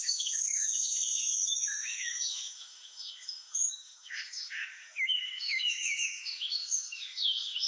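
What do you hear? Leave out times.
Many birds singing at once: a dense chatter of rapid, high-pitched chirps.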